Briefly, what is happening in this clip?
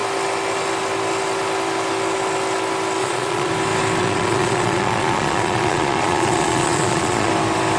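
12-volt portable air compressor, wired to the vehicle battery, running with a steady hum as it inflates a 4WD tyre toward 40 psi, over the low rumble of the idling engine.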